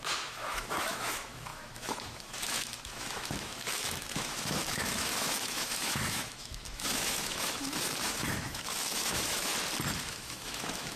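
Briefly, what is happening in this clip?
Clear plastic packaging bag crinkling and rustling as a folded stroller is pulled out of it and unwrapped, with scattered knocks and clatters of the stroller frame on a wooden floor.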